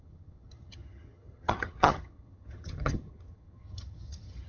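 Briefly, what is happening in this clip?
Hand-held bonsai shears snipping and clicking at a juniper's branches and bark near the trunk.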